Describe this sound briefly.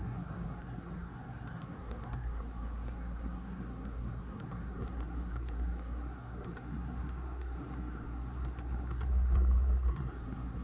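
A dozen or so light, irregular clicks of a computer mouse, some in quick pairs, over a steady low hum.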